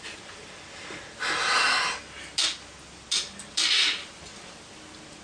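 Objects being handled on a table: a short rustling rush, then three sharp clicks a little under a second apart as the Bean Boozled jelly bean game is handled between turns.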